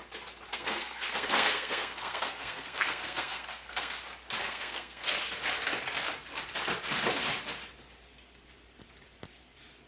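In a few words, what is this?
handling noise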